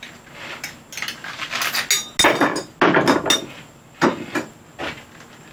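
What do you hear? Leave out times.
Scattered metallic clinks and knocks of hand tools and metal parts being handled at a workbench.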